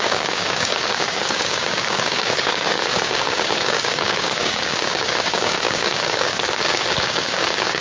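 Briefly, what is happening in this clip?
Steady rain falling, a dense patter of many fine drops.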